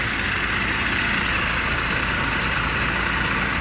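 Heavy diesel truck engines idling steadily, under a constant hiss.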